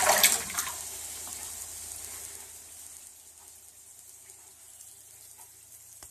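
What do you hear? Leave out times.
Electric trolling motor running in a water-filled tub, its propeller churning the water.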